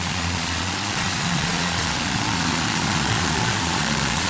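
A vehicle engine running steadily at low speed, a low hum that grows a little louder in the middle.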